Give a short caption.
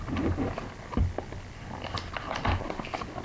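Hands handling and opening a cardboard trading-card box.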